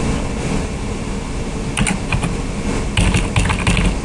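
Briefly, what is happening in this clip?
Typing on a computer keyboard: uneven key clicks, some coming in quick little runs.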